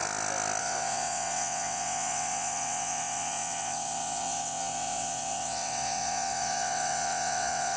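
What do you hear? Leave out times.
Black Cat 12-volt portable tyre inflator's electric compressor running steadily, pumping air into a car tyre.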